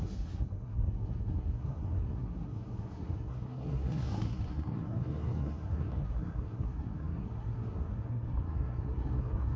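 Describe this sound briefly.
Car driving on a road: a steady low rumble of engine and tyre noise.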